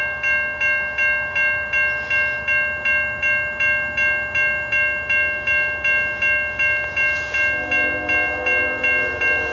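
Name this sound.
crossing bell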